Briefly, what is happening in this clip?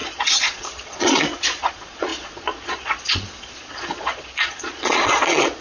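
Close, quiet eating of spicy rosé maratang noodle soup: noodles slurped several times in longer bursts, between steady wet chewing and smacking mouth sounds, with small clicks of wooden chopsticks and spoon.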